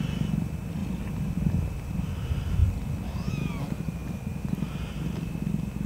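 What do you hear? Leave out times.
Mother cat purring steadily while nursing her newborn kittens.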